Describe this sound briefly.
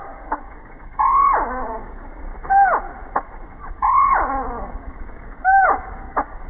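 Hummingbird calls slowed down far below their natural pitch.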